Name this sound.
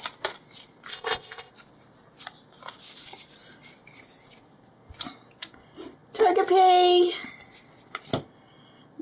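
booster pack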